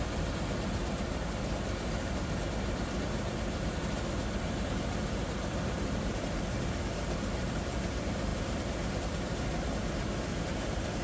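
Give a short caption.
Laverda M100 AL combine harvester running steadily, its engine and machinery going without a break while the unloading auger empties wheat grain into a trailer.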